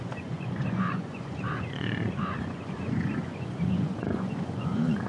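Bison grunting low and repeatedly in a herd, with faint high chirps above.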